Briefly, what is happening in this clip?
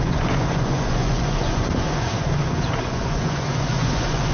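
Wind rumbling on the microphone: a steady low rumble with a few faint clicks.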